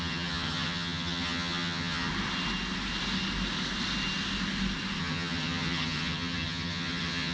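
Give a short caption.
Jet turbine engine spooling up.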